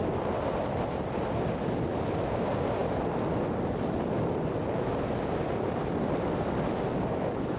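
Steady wind buffeting the microphone over choppy sea water washing around a boat, with a brief faint hiss about three and a half seconds in.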